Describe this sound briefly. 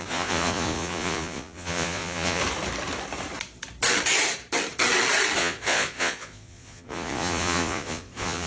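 Cardboard boxes being sealed with packing tape: several long rips of tape pulling off the roll, each stopping suddenly, with short crackles and rustles of packing paper between them.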